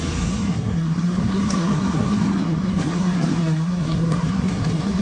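Range Rover V8 engine of a competition 4x4 running under changing throttle, heard from inside the cab, its note rising and falling as it drives.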